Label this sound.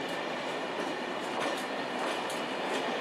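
passenger train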